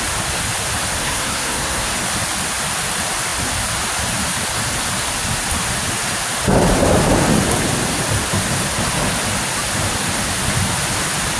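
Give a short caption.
Steady rain falling.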